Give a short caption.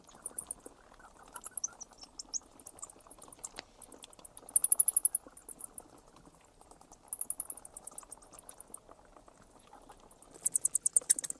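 Bats calling.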